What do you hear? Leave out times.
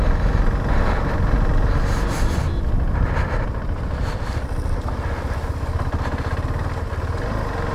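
KTM 390 Adventure's single-cylinder engine running at low speed over a rough, slushy track, with a few short knocks from the bumps.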